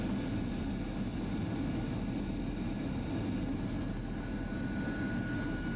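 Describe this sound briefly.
Steady jet-engine and airflow noise inside the cabin of a Boeing 767-300ER in flight, a dense even rumble.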